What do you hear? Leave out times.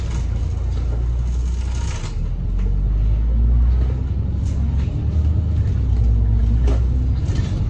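A double-decker bus (an Alexander Dennis Enviro500) heard from inside the cabin while driving, with a steady low engine and road rumble.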